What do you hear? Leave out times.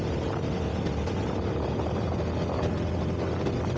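Loud, steady wind rumble on the microphone, with a faint wavering hum underneath.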